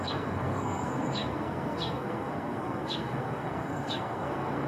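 A bird giving short, high, downward chirps about once a second over a steady low rumble of outdoor background noise.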